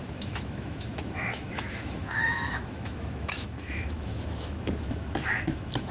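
Chewing and lip-smacking from a man eating rice and curry by hand, with quick wet clicks growing frequent in the last two seconds. Crows caw now and then in the background.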